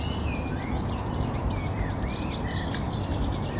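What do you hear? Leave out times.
Many songbirds singing and chirping over steady background noise.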